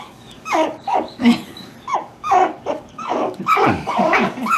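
Baby yellow-bellied marmot giving a quick series of short fussing calls, each falling in pitch, two to three a second, while being held and having its face wiped.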